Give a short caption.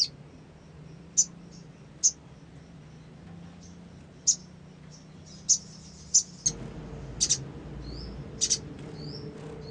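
Caged male sunbird singing.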